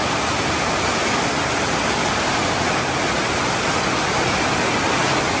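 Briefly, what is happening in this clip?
Steady, loud rushing noise, even from low to high pitches and unchanging throughout.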